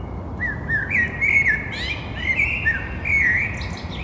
recording from the Sonic Surveys of Tallinn workshop, May 2010